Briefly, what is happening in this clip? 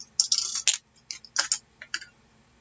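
Small hard plastic clicks and clatters as ink pad cases are handled, opened and set down on a craft table.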